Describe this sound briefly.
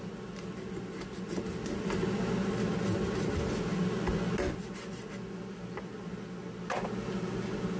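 Chef's knife chopping the claws off raw chicken feet.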